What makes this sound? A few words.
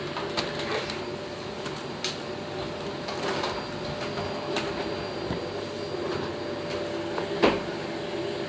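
electric motor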